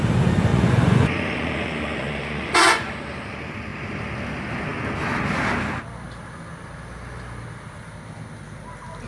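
Coach buses moving through street traffic with a running, noisy rumble, and one short, loud horn toot about three seconds in.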